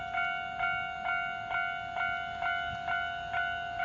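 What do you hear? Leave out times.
A warning bell.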